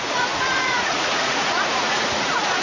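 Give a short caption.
Loud, steady rush of a river in flash flood, with distant voices calling over it now and then.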